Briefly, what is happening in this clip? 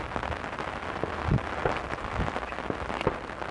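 Daytime fireworks: a dense, continuous crackle of many small pops.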